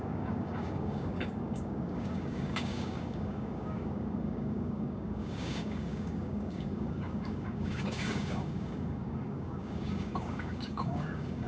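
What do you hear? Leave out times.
A steady low drone fills the ice shelter.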